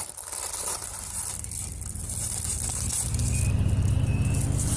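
Plastic wrapping crinkling and rustling as frozen waffles are pulled out of their box, with a sharp click about three seconds in. Under it is a low steady hum that gets louder about halfway through.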